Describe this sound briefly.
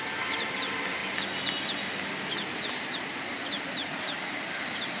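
Small birds chirping: short, quick, high calls that slide downward, coming in groups of two or three again and again over a steady outdoor background hum.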